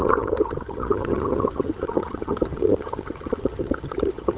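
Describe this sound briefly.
Muffled underwater sound heard through a camera held below the surface.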